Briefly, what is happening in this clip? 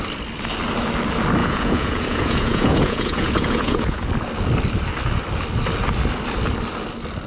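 Wind rushing over the microphone as a mountain bike descends fast on a dirt trail, with tyre noise and the bike rattling and knocking over frequent bumps.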